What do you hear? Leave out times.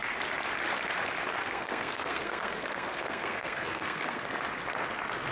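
Audience applauding.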